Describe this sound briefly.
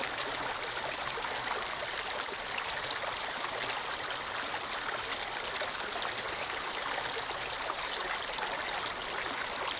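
Shallow stream water running over rocks, a steady trickling and splashing.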